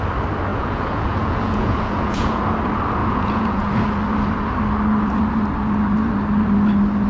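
A steady engine or motor hum over a constant outdoor noise, swelling for a few seconds near the end, with one brief faint click.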